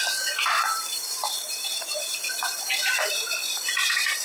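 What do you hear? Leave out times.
Wire shopping cart rattling and clicking as it is pushed along a store floor, with scattered light clatter over faint store background noise.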